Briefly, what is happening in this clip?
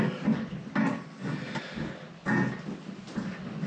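Pliers knocking and scraping on a chrome bath mixer tap as its quarter-turn cartridge is loosened and unscrewed: a series of sharp metallic clicks and clunks.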